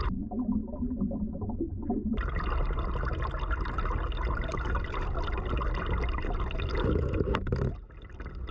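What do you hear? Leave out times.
Rushing stream water and churning bubbles heard underwater, where a current pours into a pool. The rush drops and jumps abruptly several times.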